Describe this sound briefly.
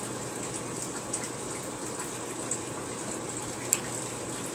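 Steady running and trickling water from aquarium filtration in a fish room.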